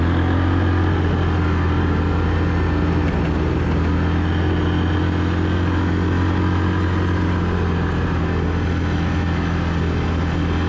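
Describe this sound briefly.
Off-road vehicle engine running steadily on the trail, a low drone that holds its pitch through most of the stretch.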